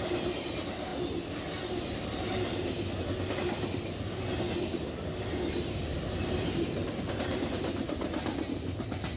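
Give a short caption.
Double-stack intermodal freight train's well cars rolling past at track speed: a steady loud rumble with repeated clatter of the wheels over the rail joints, and an on-and-off hum from the wheels on the rail.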